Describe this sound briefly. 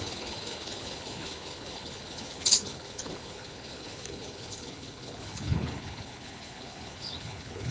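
Perkins 4-107 four-cylinder marine diesel idling, with its cooling water splashing out of the wet exhaust outlet at the stern.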